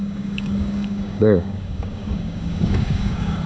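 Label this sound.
handling noise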